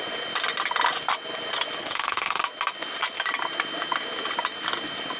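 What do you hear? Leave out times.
Scattered light clicks and knocks as the steel engine lid and its clamps are handled.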